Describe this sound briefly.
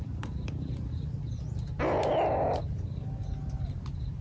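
Forest bird ambience.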